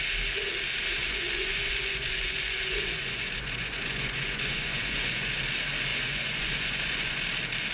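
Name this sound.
wind noise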